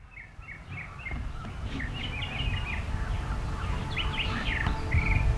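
Songbirds chirping in short, repeated phrases over a low rumble of outdoor background noise, fading in from silence at the start.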